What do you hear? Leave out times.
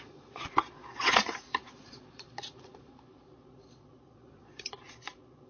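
Paper and cardboard packaging being handled by hand.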